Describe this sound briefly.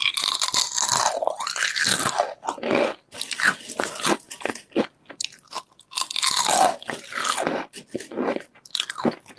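Close-miked crunching of crisp yam chips being bitten and chewed.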